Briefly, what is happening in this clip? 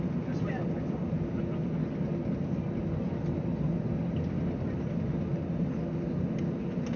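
Jet airliner cabin noise: the engines run with a steady, even rumble heard from inside the cabin, with no rise in pitch or loudness, while the plane waits or taxis just before its takeoff roll.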